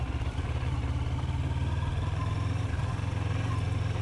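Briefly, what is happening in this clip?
Motorcycle engine running at low road speed on a dirt track, its pitch rising and falling several times as the throttle is opened and eased.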